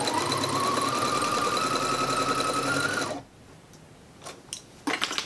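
Electric domestic sewing machine stitching: the motor speeds up to a steady run, then stops abruptly about three seconds in. A few soft clicks and rustles of fabric being handled follow.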